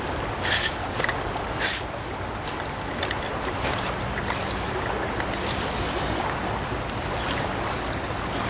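River water running steadily over a shallow riffle, with several brief high-pitched swishes and rustles over it, the loudest of them near the start.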